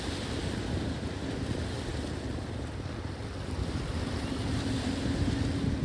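Wind buffeting the microphone over the wash of waves on rocks, with a faint steady low hum underneath; a stronger gust of rumble comes near the end.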